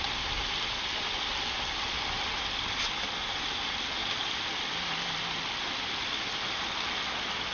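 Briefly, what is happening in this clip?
Whole turkey deep-frying in a pot of hot oil: a steady sizzling hiss of bubbling oil.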